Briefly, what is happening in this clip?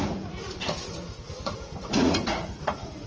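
Irregular clicks and knocks, some with a brief scrape, as hands work metal parts at a motorcycle's rear footrest and exhaust.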